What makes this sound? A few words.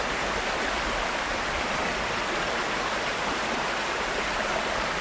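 stream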